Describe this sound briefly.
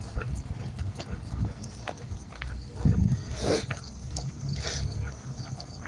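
A black Labrador panting and sniffing close to the microphone, with footsteps on gravel.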